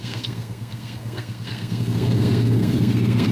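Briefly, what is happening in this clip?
Green silicone spatula stirring a thick grated-vegetable batter in a bowl.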